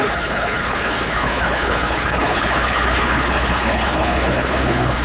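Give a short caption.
Street traffic.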